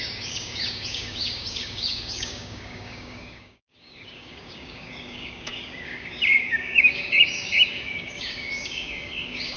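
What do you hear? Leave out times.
A chorus of birds chirping and twittering in quick runs of short, high calls.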